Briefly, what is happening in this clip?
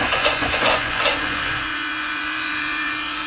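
DIY CNC router's spindle running while its engraving bit cuts aluminium, a dense crackling chatter of sharp clicks.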